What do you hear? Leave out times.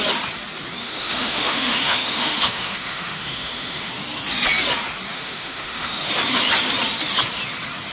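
Electric slot cars racing around a large banked slot car track: a high-pitched whine from their motors.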